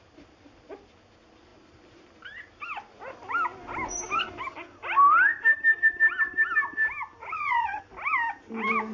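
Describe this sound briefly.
Six-day-old Lagotto Romagnolo puppies squeaking and whimpering.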